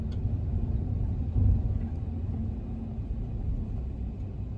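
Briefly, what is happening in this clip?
Toyota HiAce minibus with a 2.8-litre diesel, heard from inside the cabin while driving: a steady low rumble of engine and road noise that swells and eases, with a few sharp rattles.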